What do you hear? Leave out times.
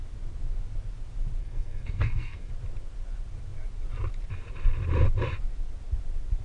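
Low, fluctuating rumble of wind on a head-mounted camera's microphone.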